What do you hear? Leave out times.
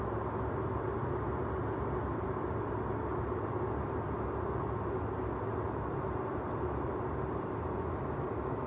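Steady cabin noise of a Bombardier CRJ-700 regional jet in flight: an even rush of air with a low, constant hum from its two rear-mounted GE CF34 turbofan engines.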